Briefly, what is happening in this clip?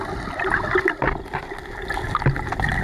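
Surf washing in and draining off a beach, a steady rush of breaking waves.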